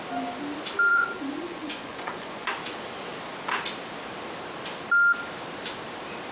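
Nokia 5800 XpressMusic phone giving two short single-pitch beeps about four seconds apart, the lock and unlock signal as a hand covers and uncovers its proximity sensor. A few faint clicks between them.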